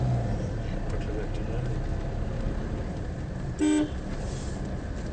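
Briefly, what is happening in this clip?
Vehicle driving slowly, heard from inside, with a steady low engine and road rumble.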